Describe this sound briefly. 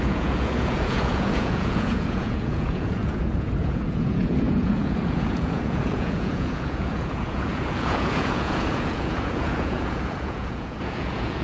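Wind buffeting the microphone over the rushing wash of harbour water stirred by passing ships.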